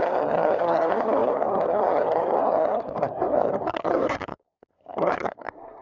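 Steady rush of wind and water on the microphone of a camera riding low on a moving boat. From about two and a half seconds in come a string of sharp splashes and knocks as water breaks over the camera. The sound cuts out for half a second, then the splashing resumes.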